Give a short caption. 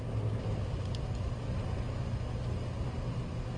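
Steady low engine rumble of a vehicle running nearby, with a few faint ticks as a test light's probe touches fuse terminals.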